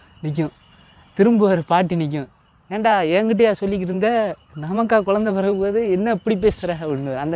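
A man talking in lively bursts with short pauses, his pitch rising and falling, over a steady high-pitched insect drone.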